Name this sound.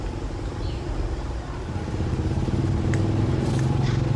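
engine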